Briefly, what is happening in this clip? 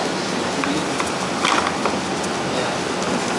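Room tone: a steady hiss with scattered small clicks and ticks.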